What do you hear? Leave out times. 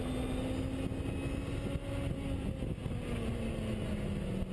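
Lotus Exige's four-cylinder engine heard from inside the cabin at track speed over steady tyre and wind noise, its pitch dipping under braking, climbing and falling again through the corners.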